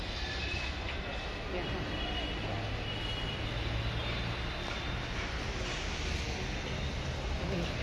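Outdoor background noise: a steady low rumble, with a low hum joining for about two seconds roughly two and a half seconds in.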